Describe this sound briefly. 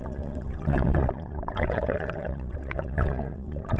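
Underwater water noise from a swimming diver: irregular rushing and gurgling surges of water against the camera, over a steady low hum.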